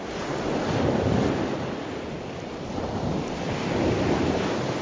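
Rough surf breaking on a sandy beach, with strong wind buffeting the microphone. The wash swells about a second in and again around four seconds.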